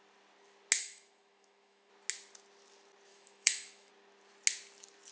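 Four sharp metallic snaps, each with a short tail, spaced a second or so apart. They come from tweezers and pliers working a thin metal bumper strip on a diecast model car.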